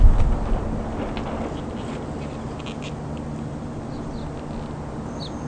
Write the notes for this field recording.
definitely a panting super hot puppy crashed in the shade also... zoomh4npro